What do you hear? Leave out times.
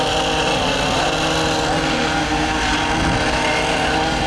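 Engines of several radio-controlled racing boats running steadily together, a mix of held engine tones.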